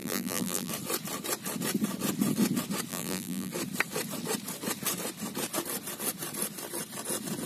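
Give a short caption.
Hand tools, a small hoe and a metal blade, digging out a wild shrub's roots and stems among limestone rocks.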